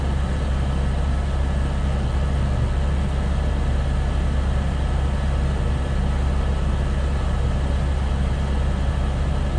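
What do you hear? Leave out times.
Steady drone of an aircraft's engine heard from inside the cabin in flight, a deep hum with a few steady higher tones over it.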